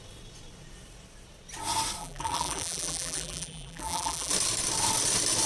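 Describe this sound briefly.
Household sewing machine stitching a fabric seam in two runs.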